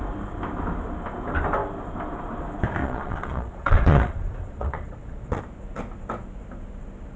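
Hotpoint condenser tumble dryer door swung shut with a single loud thud about three and a half seconds in, with lighter knocks and handling of the door and drum before and after.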